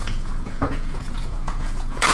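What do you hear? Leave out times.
Hockey card box and its packaging being opened and handled: scattered taps, clicks and short rustles of cardboard and cards.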